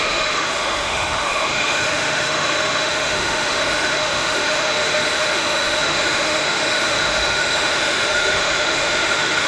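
Heat gun blowing steadily, a rush of air with a faint steady whine, as it is swept over wet poured resin to push the white into foamy wave lacing.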